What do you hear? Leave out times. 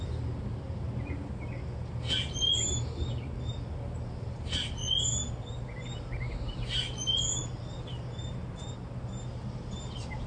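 Gray catbird calling from a backyard feeder.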